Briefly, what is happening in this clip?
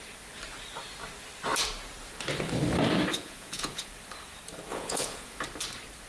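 Sharp, scattered clicks and knocks of a marking knife and wood being handled on a workbench.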